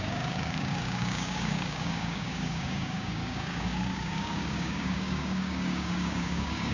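Go-kart motor running on an indoor track: a steady low drone with a fainter whine that slowly rises in pitch as the kart gathers speed.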